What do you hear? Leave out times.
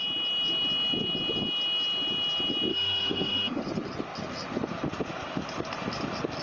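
Tractor engine running under load with a Kartar Straw Warrior round baler working behind it, picking up and baling rice straw with a steady mechanical clatter.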